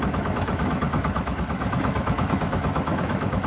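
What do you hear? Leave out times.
Outrigger fishing boat's engine running steadily, a fast, even pulsing that does not change.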